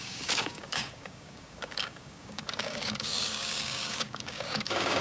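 Reel-tape telephone answering machine being operated by hand: a run of sharp clicks and clunks from its switches and the handset, with a stretch of steady whirring hiss in the middle and again near the end.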